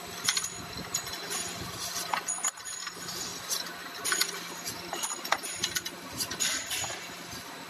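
Horizontal-spindle duplex surface grinding machine running with a steady hum, with irregular sharp metallic clicks over it.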